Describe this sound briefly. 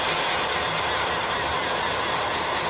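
Electric nail drill grinding acrylic off fingernails, a steady grinding hiss whose high edge breaks off briefly several times as the bit lifts from the nail. Underneath runs the steady whir of a Makartt nail dust collector's fan.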